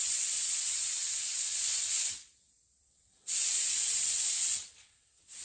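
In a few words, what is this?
spray gun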